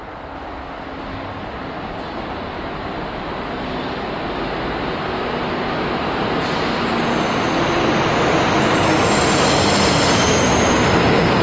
Südviertel, Essen, Deutschland - essen, philharmonie, subway station
In der U- Bahn Station Essen Philharmonie. Der Klang eines Fahrscheinautomatens, Schritte auf den Treppen, das Anlaufen der Rolltreppen, das Ein- und Ausfahren von Zügen.
Inside the subway station. The sound of a ticket, vending machine, then steps, the start of the moving staircases, trains driving in and out of the station.
Projekt - Stadtklang//: Hörorte - topographic field recordings and social ambiences
Essen, Germany, 3 June 2014